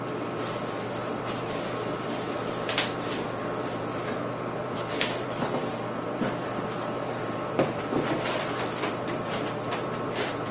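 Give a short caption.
Cardboard box and plastic packaging handled while a chainsaw is unpacked: scattered knocks, clicks and rustles.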